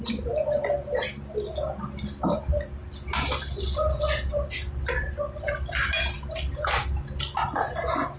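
Close-up eating sounds of spaghetti: wet slurps of noodles being sucked in, chewing and small mouth clicks, in quick irregular succession.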